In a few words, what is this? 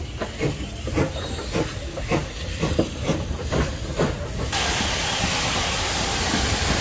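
steam locomotive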